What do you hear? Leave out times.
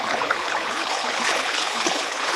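Water trickling and running steadily.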